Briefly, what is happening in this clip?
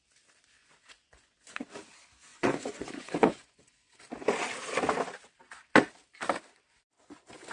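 Cut bamboo poles being handled on dry leaf litter: irregular knocks and scrapes of the poles, with a few sharp knocks, between crunching and rustling of dead leaves.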